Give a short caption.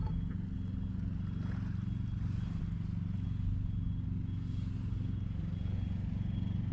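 An engine running steadily at an even speed.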